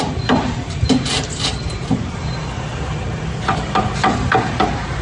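Hammer knocking on a decorative trim strip being fixed to a concrete column: a loose series of sharp knocks, then a quicker run of five about four seconds in. A steady low rumble of traffic runs underneath.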